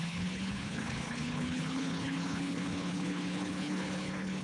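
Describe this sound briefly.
Turbo-diesel truck engine revving hard at full throttle.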